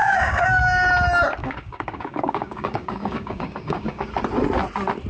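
A rooster crows once, a long steady call that ends about one and a half seconds in. Then chickens pecking feed from a plastic plate: a run of quick, sharp clicks of beaks on the plate.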